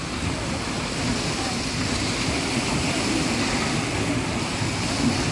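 Steady rushing and churning of water as amusement-ride boats on rotating arms plough around a pool, throwing up wake.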